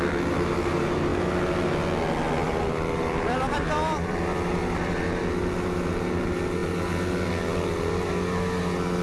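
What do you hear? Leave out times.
Honda Vario scooter engine running at high speed with a steady drone.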